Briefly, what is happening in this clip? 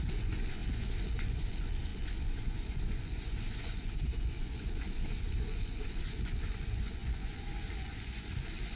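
Low, steady rumble of a mountain bike rolling over a rough dirt trail, picked up by a camera riding on the bike or rider, with wind and small jolts from the bumps.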